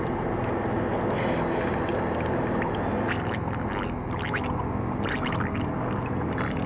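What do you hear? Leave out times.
Dark ambient noise passage from a black metal album recording: a dense, steady droning rumble with no beat.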